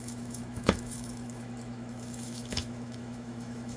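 A steady low electrical hum with a few faint clicks and light rattles, the sharpest about a second in.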